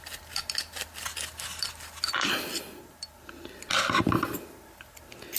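Small metal clicks and clinks as an American 5360 padlock is taken apart with a screwdriver, with louder clatters of metal parts about two and three and a half seconds in.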